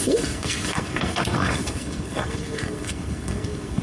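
A picture book being handled and its page turned: a few short paper rustles and light taps, clustered about a second in.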